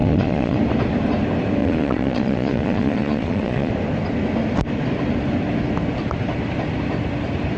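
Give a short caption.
Freight train of BTPN tank wagons rolling past.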